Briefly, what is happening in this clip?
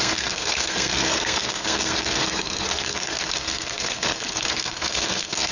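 Raw chicken pieces frying in hot oil in a stainless steel pan: a steady sizzle thick with fine crackles and pops of spitting oil.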